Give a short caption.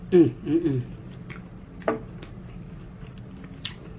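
Close-miked chewing of a fried sweet chili chicken wing, with wet mouth clicks and smacks scattered throughout.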